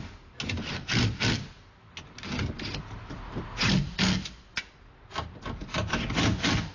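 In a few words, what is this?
impact wrench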